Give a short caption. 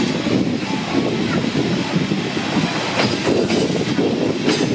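Passenger train coaches rolling along the track, a steady rumble with a few sharp wheel clicks over the rails, heard from an open coach window.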